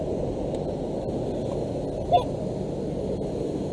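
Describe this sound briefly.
Steady low rush of water at the dam.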